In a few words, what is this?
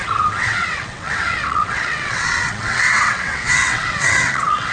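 crow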